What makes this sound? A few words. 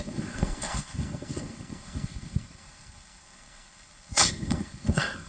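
air rifle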